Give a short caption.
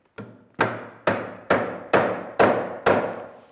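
Rubber-headed mallet striking the wooden guide block of a workbench's sliding deadman, driving its tapered sliding dovetail home. A few light taps.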